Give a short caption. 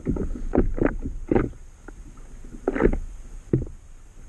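Small waves slapping and knocking against the hull of an Itiwit 11 inflatable stand-up paddle board in irregular bursts, over a steady low rumble.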